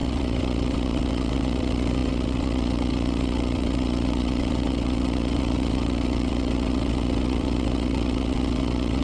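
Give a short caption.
Skar SDR-18 18-inch subwoofer driver playing a 26 Hz test tone in free air, heard as a steady, deep, buzzy drone.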